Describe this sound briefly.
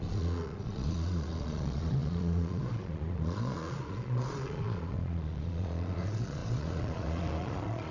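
Classic Japanese cars with loud modified exhausts being revved as they pull away one after another, the engine notes rising and falling over a constant low engine rumble.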